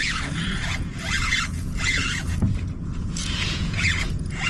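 Fishing reel working in short, irregular zipping spurts while a hooked bass is fought.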